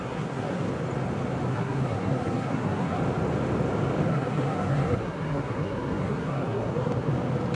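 Steady rumble of road traffic and vehicle engines. A faint steady hum joins about halfway through, and there are a few small ticks near the end.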